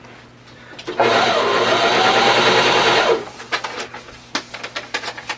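Janome HD-3000 sewing machine running for about two seconds as it stitches through fabric, then stopping abruptly. A few light clicks follow.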